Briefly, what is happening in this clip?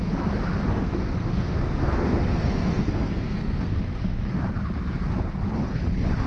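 Wind rushing over the microphone of a wing-mounted camera on a hang glider in flight: loud, steady buffeting that is heaviest in the low end.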